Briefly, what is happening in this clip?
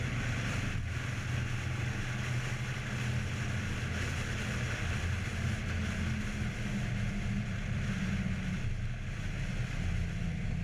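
2012 Harley-Davidson Ultra Limited's 103-cubic-inch Twin Cam V-twin, fitted with an Andrews 57H cam and true dual exhaust, running at cruising speed, its note rising and falling a little with the throttle. Wind rushes over the microphone.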